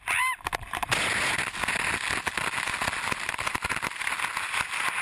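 Snowboard riding over hard, icy snow: a loud crackling scrape that starts about half a second in and cuts off suddenly near the end. It is preceded by a brief pitched squeal.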